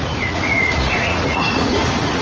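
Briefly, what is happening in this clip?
Outdoor ambience.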